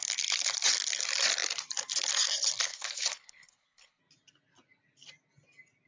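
Foil-wrapped basketball trading-card pack being torn open and its wrapper crinkled by hand: a dense, crackly rustle that stops about three seconds in.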